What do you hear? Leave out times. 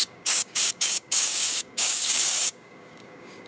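Dental air syringe blowing hissing blasts of air onto a freshly cut cavity in a plastic model molar.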